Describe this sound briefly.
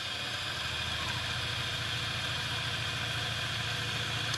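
Small electric motor of a 3D-printed toy washing machine turning the drum through a belt and pulley, in a wash-cycle pattern.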